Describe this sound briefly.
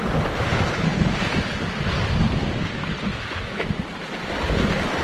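Small waves washing up a sandy beach and over flat rocks, with gusty wind buffeting the microphone.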